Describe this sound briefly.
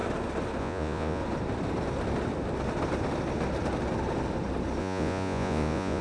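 Drift kart running at speed around a concrete track: a steady, loud rumble of its motor and wheels sliding and rolling on the smooth floor.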